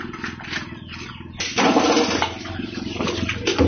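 Young pigs in a concrete pen, with one loud, rough pig grunt or squeal about one and a half seconds in, over a steady low hum.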